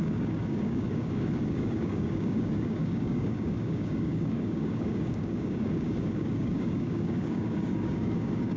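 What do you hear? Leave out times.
Steady cabin rumble of a Boeing 737-800 airliner's engines and air noise, heard from inside the cabin, loud and even throughout.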